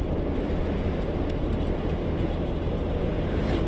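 Honda Genio 110 cc single-cylinder scooter riding along at road speed: a steady engine drone mixed with wind and road rumble. A brief swell of another vehicle passing comes near the end.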